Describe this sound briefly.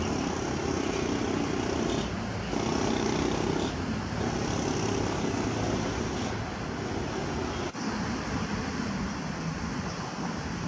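Steady road traffic noise in the background.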